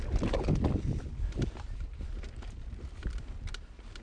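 Mountain bike riding a singletrack trail: the tyres and frame knock and rattle over bumps, with wind rumbling on the camera's microphone. The knocks come thickest in the first second and a half, then ease to scattered clicks.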